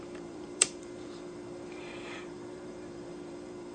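A single sharp click as the power switch on a 400-watt power inverter is flipped on, over a steady electrical hum.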